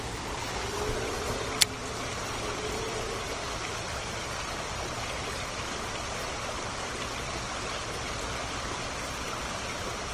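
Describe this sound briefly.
Steady rush of a river riffle, water running fast over shallow rocks.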